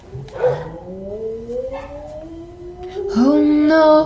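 A long howl-like wail that rises slowly in pitch for about three seconds, then a louder held note near the end.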